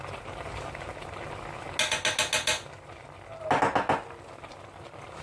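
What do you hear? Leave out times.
Plastic spice bottle shaken over raw chicken in a cooking pot.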